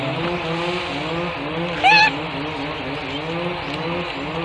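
A macaque gives one short, high squeak about two seconds in, over a steady low pulsing drone in the background.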